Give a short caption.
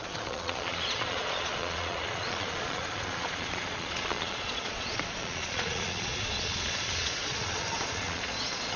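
Outdoor street ambience.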